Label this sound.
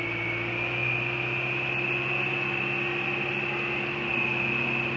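telehandler engine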